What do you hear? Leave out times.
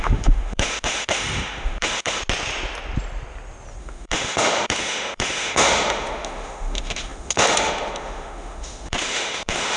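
Atlas Titan 9mm competition pistol fired in quick strings of two to four shots, with short pauses between strings, around two dozen shots in all.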